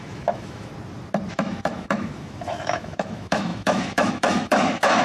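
A hammer driving a nail through a thin gate strip into a wooden bee box: about a dozen sharp strikes, a lone one first, then a quickening run of about three a second that grows louder near the end.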